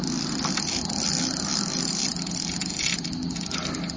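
Fishing reel ticking rapidly and faintly under the strain of a big fish on the line.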